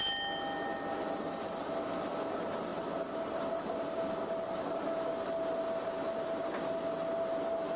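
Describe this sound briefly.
Cab of a British Rail Class 87 electric locomotive running at speed: continuous running noise with a steady whine.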